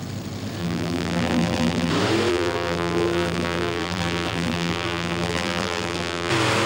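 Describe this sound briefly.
Modified pulling tractor with several supercharged engines running at full load as it pulls the brake sled down the track.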